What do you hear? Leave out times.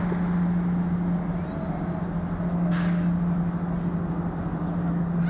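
Motorboat engine running with a steady drone over a rush of wind on the microphone.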